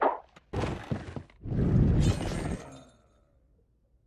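A short thunk, then glass breaking and crashing in two bursts that fade out about three seconds in, leaving near silence.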